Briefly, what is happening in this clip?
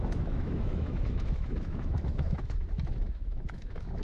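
Mountain bike ridden fast down a dirt singletrack: wind buffeting a helmet-mounted action camera's microphone over a steady low rumble of tyres on dirt, with frequent sharp clicks and rattles as the bike hits rocks and roots.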